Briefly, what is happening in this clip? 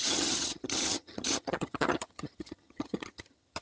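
Steel wire-rope strands clicking and rattling against one another and a square steel tube canister as they are packed in by hand, with several stretches of gritty rustling.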